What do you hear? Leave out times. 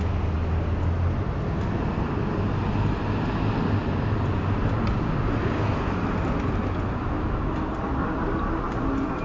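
Steady rushing road noise from riding a modded fat-tire e-bike, with motor traffic going by.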